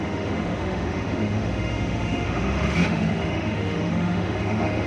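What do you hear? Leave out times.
Off-road 4x4 engines running with a steady low drone, and a few small rises in engine speed as the 4x4 ahead is driven slowly up a muddy, rutted track.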